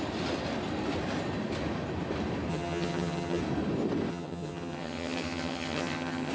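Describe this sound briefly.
Freight train cars (hoppers, gondolas and tank cars) rolling past with a steady rumble of wheels on rail.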